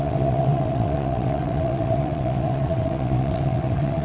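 MTR East Rail Line R-Train heard from inside the car at a platform: a steady mid-pitched whine over a low running rumble. Near the end the whine stops and a faint high squeal sets in.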